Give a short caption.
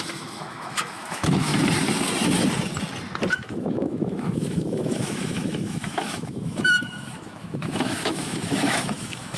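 BMX bike riding a mini ramp: tyres rolling across the ramp surface in repeated swelling passes, with sharp knocks from landings and a few brief squeaks.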